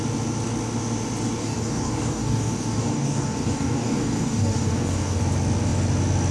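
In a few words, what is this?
hum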